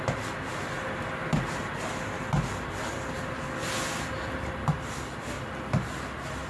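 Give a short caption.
Wooden rolling pin rolling out laminated pastry dough on a granite countertop.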